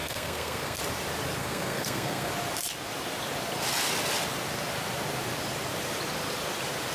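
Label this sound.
plastic bag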